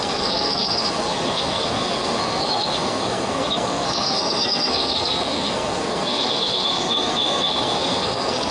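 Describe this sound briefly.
Bald eagle calling in several short bouts of rapid, high-pitched chirping notes over a steady background hiss.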